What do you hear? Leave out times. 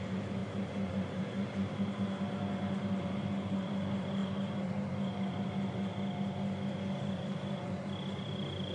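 Steady low mechanical hum with a thin, steady high whine above it that drops out briefly a few times, growing slowly louder.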